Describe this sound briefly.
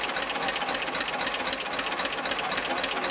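Old Hanomag tractor engine idling steadily, with a rapid, even knocking beat.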